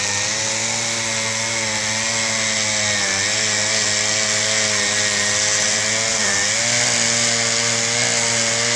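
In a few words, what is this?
string trimmer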